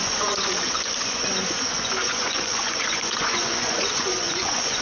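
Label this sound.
insect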